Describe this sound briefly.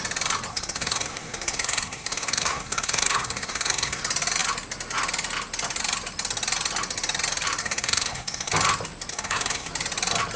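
Hand-cranked boat trailer winch being wound, its ratchet pawl clicking steadily as the strap draws the aluminum boat forward on the trailer.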